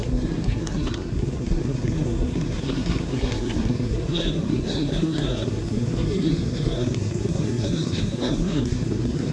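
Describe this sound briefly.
Off-road vehicle engine running steadily at low revs, with voices talking over it.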